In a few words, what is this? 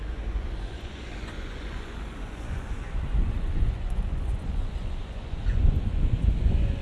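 wind noise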